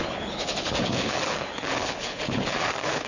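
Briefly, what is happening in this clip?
Aerial fireworks display: shells bursting one after another in a dense run of bangs and crackling.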